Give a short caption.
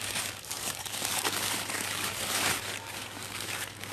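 Thin black plastic bag crinkling and rustling in irregular bursts as hands pull and fold it open around a cardboard parcel.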